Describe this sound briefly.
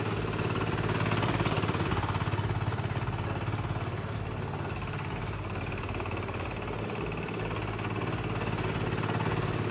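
Diesel engine of a homemade boat tractor running steadily under load as the tractor works through deep paddy mud, its loudness rising and falling a little.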